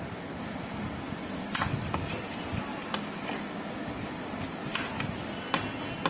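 Small kitchen knife cutting apple pieces on a plate, a few sharp clicks as the blade taps the plate, over a steady background hum.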